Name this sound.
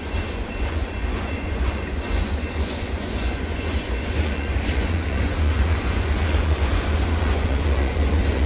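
freight train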